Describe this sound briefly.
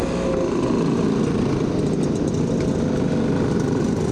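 Motorcycle engine running steadily while riding along, mixed with wind noise on the handlebar-mounted microphone and other motorcycles close by.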